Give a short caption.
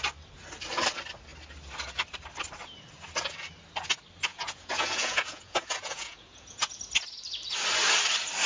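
Pebbles and small stones clicking against each other and on a hard plastic tray as they are set down by hand.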